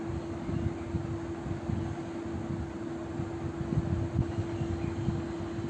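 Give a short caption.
A steady low hum over faint room noise, with a few faint soft taps.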